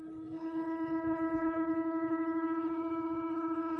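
Conch shell (shankha) blown as one long held note, swelling louder about half a second in and wavering quickly in loudness.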